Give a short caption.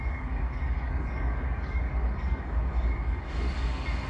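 CSX freight locomotive air horn sounding four blasts as the train approaches.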